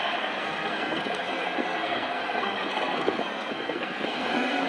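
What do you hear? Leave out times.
Kubota L4508 four-wheel-drive tractor's diesel engine running steadily under load as it drives through deep paddy-field mud.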